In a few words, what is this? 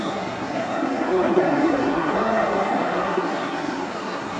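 jet engine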